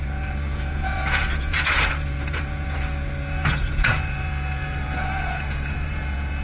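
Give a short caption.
Hydromak paving machine's engine running steadily.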